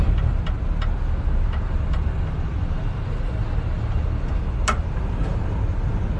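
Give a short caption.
Scattered light metallic clicks and taps of hand tools working a hose fitting.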